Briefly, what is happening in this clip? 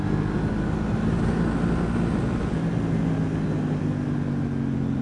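2019 KTM 790 Duke's parallel-twin engine through a Mivv Delta aftermarket exhaust, heard from inside the rider's helmet.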